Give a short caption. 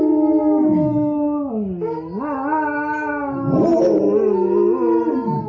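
Dogs howling together in long, drawn-out howls.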